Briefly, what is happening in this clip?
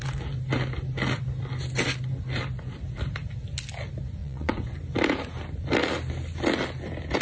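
Crunching bites into chunks of compressed cornstarch held close to the microphone, about a dozen sharp crunches at irregular spacing over a steady low hum.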